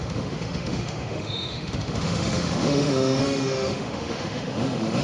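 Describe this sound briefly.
Several motoball motorcycles revving and accelerating, their engine pitch rising and falling again and again as they move around the ball.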